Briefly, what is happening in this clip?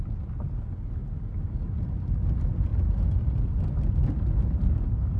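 Car driving slowly on a rough gravel road, heard from inside the cabin.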